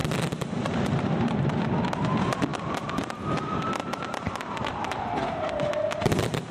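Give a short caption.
Fireworks display in full barrage.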